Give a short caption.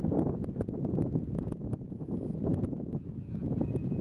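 Wind buffeting the microphone: a low, uneven rush that swells and drops in gusts.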